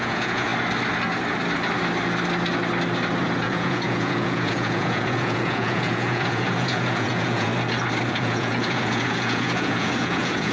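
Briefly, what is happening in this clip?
Usarya stone picker working behind a Valtra tractor.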